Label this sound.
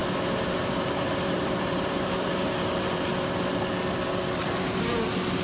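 honey bees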